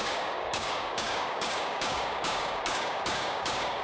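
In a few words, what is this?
pistol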